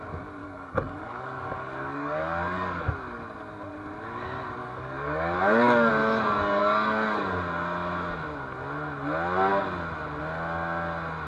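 Snowmobile engine revving up and down over and over, its pitch rising and falling with each blip of the throttle and loudest about five and a half seconds in. Two sharp knocks come about a half and two and a half seconds in.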